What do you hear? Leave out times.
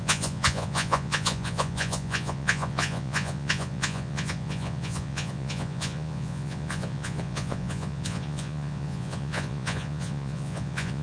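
A tarot deck being shuffled by hand.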